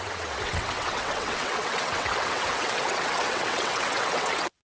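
Steady rushing sound of running water, cutting off abruptly near the end into dead silence.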